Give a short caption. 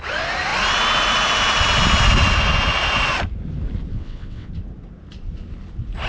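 Electric drill boring bolt holes through the wooden stem and apron of a dinghy backbone. It runs in several spells with short pauses between them, and its motor whine rises and falls in pitch as the speed and load change.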